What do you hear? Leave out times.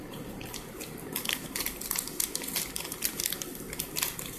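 A foil wafer wrapper crinkling and crackling in the hands as it is cut open and the wafer is taken out.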